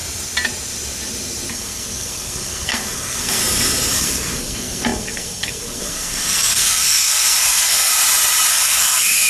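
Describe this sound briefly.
Sharp metal clinks and taps of an adjustable wrench and pliers on the pipe fittings of an air-conditioner compressor.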